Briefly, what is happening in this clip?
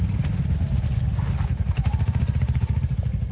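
Royal Enfield Hunter 350 single-cylinder motorcycles running over a rough dirt trail, heard from on a bike: a loud, steady low engine rumble with clatter through it.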